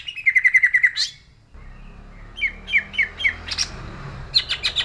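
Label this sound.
leafbird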